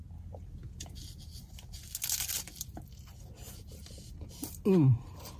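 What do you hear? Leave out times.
A hard corn taco shell being bitten and chewed: scattered crisp crunches.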